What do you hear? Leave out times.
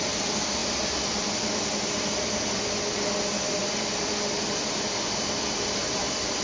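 Steady machine hum of a running electro-galvanized wire production line, with faint steady tones over an even noise.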